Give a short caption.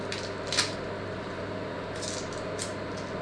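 Small kitchen knife clicking and tapping on a wooden chopping board as an onion is peeled and cut: scattered short taps.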